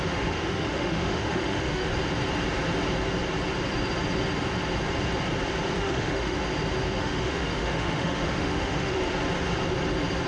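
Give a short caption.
Fouga Magister's twin Turbomeca Marboré turbojets running steadily in flight, heard from inside the cockpit: a constant rush of noise with a thin, steady high whine on top.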